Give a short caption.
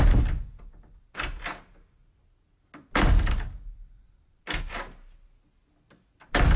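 Doors being shut.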